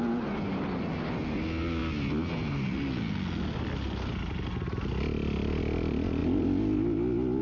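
2018 Honda CRF250R motocross bike's single-cylinder four-stroke engine revving hard, its pitch rising and falling over and over as the throttle is worked, with a longer climb about five seconds in.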